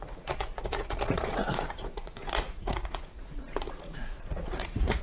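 Paper rustling and crinkling as letters and envelopes are handled and opened, with scattered clicks and a few sharper knocks; the loudest, a dull knock, comes about four and a half seconds in. A steady low hum runs underneath.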